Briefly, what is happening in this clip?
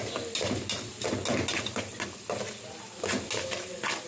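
A spoon scraping and knocking against the inside of an aluminium pot in quick, irregular strokes while stirring garlic, onion and bell pepper frying in oil, over a steady sizzle.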